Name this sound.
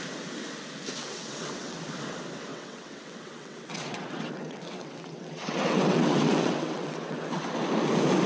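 waves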